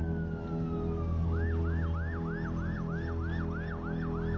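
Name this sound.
siren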